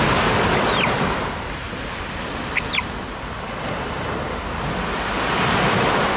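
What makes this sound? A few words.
ocean waves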